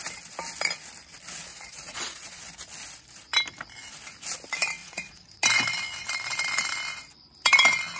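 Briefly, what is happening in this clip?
Glass bottles clinking against one another as they are set one at a time into a plastic crate, with several sharp, loud clinks among lighter taps. Between them a plastic shopping bag rustles as the bottles are pulled out of it.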